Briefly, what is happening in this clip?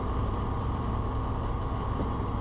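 Light aircraft's piston engine and propeller running steadily, heard from inside the cockpit. The engine speed shifts a little a few times.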